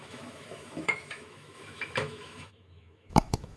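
Spatula stirring curry in an aluminium pot, scraping and lightly knocking against the pot a few times. After a sudden drop about two and a half seconds in, two sharp clicks come close together.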